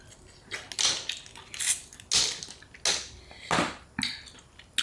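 Seafood shells, crab legs or crawfish, being cracked and broken open by hand: about seven sharp, irregular cracks and crunches.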